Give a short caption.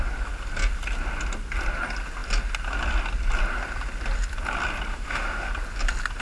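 Eight-oared rowing shell under way at race pace.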